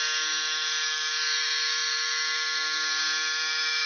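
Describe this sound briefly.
Pink Power cordless electric scissors running with a steady, loud buzz as they cut through doubled-over layers of waterproof polyvinyl fabric.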